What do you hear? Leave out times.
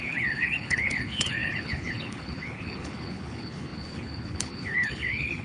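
Outdoor ambience: birds chirping in short rising and falling calls over a steady high insect trill, with a low rumble underneath and a few sharp clicks.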